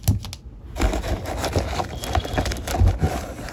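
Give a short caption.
Crumpled packing paper rustling and crinkling as a plastic-slabbed graded card is pulled out of a cardboard shipping box, with a few light clicks of hard plastic card cases being handled.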